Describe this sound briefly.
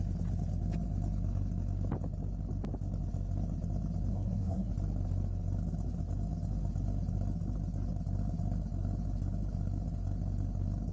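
347 cubic-inch stroker small-block Ford V8 with AFR cylinder heads idling steadily, heard through a full 2.5-inch exhaust with Borla mufflers.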